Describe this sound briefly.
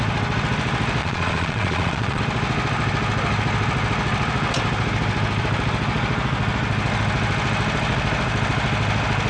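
Woodland Mills HM126 portable band sawmill's gas engine running steadily at an even speed, with a couple of faint clicks.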